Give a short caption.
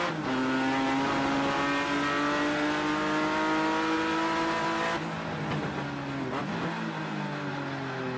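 BMW E36 race car's engine at racing speed, heard from inside the cockpit. It revs up through the gears.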